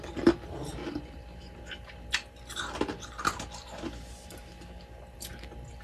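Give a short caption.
A person biting and chewing chunks of freezer frost: irregular, crisp crunches close to the mic, recorded at a low level.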